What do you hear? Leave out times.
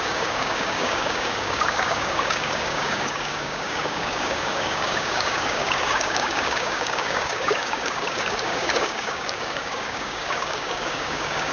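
Swift, high-running trout stream rushing steadily through a riffle.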